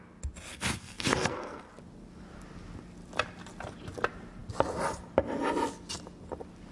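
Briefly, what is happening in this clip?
Kitchen handling noises.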